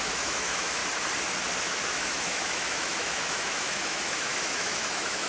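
Steady rush of a mountain waterfall and its stream pouring over boulders.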